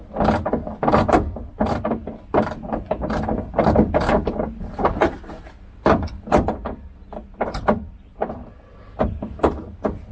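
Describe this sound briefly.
Socket ratchet clicking in quick runs as seat belt anchor bolts are wound down through the carpet into the floor, with short pauses between strokes.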